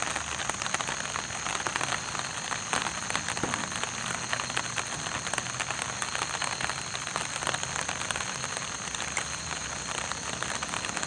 Hawkesworth Bridge, Macal River Park, Joseph Andrew Dr, San Ignacio, Belize - Cicadas in the rain
Cicadas during rainy season in San Ignacio, Belize
7 January 2016, ~10:00